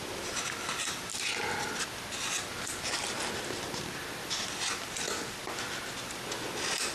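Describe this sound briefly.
Small hand carving gouge cutting wood: irregular short snicks and scraping strokes as chips are pared away.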